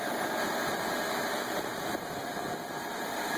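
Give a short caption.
Case IH Steiger Quadtrac 620's 12.9-litre twin-turbo diesel running steadily while the tractor sits deep in mud.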